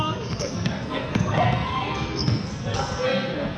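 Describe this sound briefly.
A basketball being dribbled and bounced on a hardwood gym floor during play, with occasional short high sneaker squeaks and indistinct spectator and player chatter echoing in the hall.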